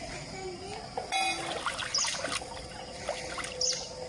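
Pond water sloshing and pouring from a steel bowl as cut fish pieces are rinsed in it, with one sharp clatter about a second in. A few short, high chirps come and go.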